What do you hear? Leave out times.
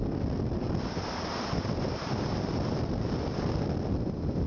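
Airflow of a hang glider in flight buffeting the glider-mounted camera's microphone.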